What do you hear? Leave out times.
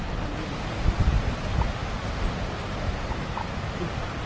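Wind buffeting the camera's microphone in a pine forest: an irregular low rumble over a steady outdoor hiss, with a few faint high ticks.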